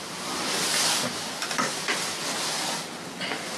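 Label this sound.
handling noise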